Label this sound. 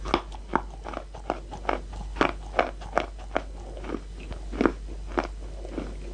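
chalk eating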